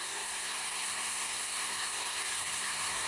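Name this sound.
electric drill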